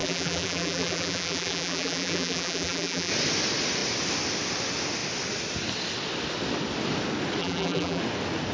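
Sea surf breaking and washing onto the shore: a steady rush of waves, a little duller from about six seconds in.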